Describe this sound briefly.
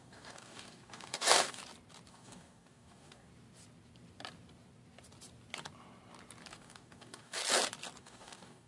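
Foil trading-card booster packs being crinkled and torn open.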